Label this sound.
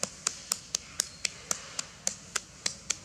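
clicks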